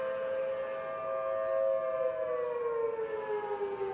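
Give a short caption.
Several outdoor storm warning sirens, among them a Federal Signal Thunderbolt, sounding a wail together at different pitches.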